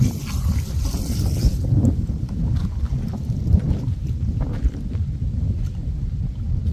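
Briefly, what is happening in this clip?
Wind buffeting the microphone as a steady low rumble.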